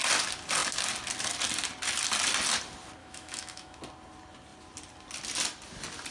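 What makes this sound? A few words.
packaging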